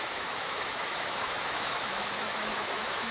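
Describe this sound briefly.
Mountain stream cascading down over rocks in a small waterfall, a steady even rush of running water.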